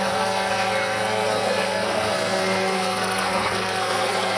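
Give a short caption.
Small unmanned crop-spraying helicopter in flight: its engine and rotors running at a steady pitch, a constant hum with a strong low drone.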